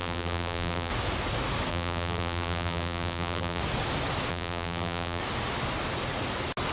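River in flood pouring over a weir and churning downstream: a steady rushing noise of fast, turbulent water. It cuts out for an instant about six and a half seconds in.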